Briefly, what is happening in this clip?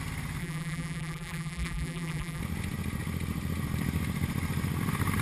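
Cruiser motorcycle engine running at road speed, heard from on the bike over a steady rush of wind.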